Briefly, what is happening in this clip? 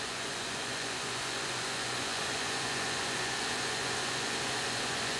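Greenworks Pro 2700 psi electric pressure washer running under load with the trigger held. Its induction motor and pump hum under a steady hiss of water jetting from a 15-degree nozzle at about 2,500 psi.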